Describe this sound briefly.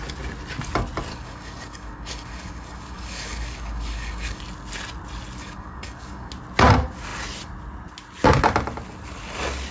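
Hand handling noise of a plastic-wrap-lined patty mould and raw patties on a steel tray: faint crinkling of plastic film with about six sharp taps and knocks spread through.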